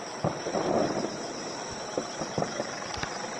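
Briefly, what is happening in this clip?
Distant aerial fireworks shells bursting.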